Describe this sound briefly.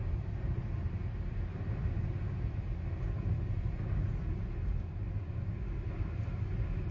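Tyre road noise heard inside the cabin of a Hyundai Aura fitted with Yokohama tyres, cruising at a steady 80 km/h on a concrete highway with the windows closed: a constant low rumble that holds steady throughout.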